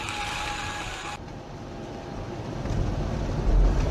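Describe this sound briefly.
Road and engine noise heard from inside a car driving on a wet road.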